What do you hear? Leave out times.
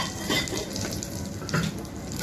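Tempering spices and curry leaves sizzling in hot oil in a nonstick kadhai, with scattered pops and crackles, stirred with a wooden spatula.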